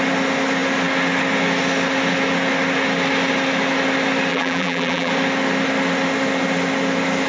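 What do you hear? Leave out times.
TIG welding arc from a gas-cooled micro torch on an Everlast PowerTIG 255 EXT welder, laying a bead inside a tight steel angle.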